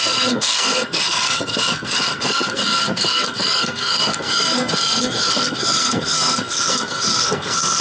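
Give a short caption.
Wood lathe running while a hand-held turning chisel scrapes and cuts the spinning wood: a steady, slightly wavering whine under many short scratching strokes.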